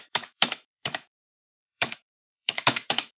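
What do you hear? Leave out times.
Computer keyboard keystrokes, one click per letter as a word is typed out. They come in uneven bunches: two.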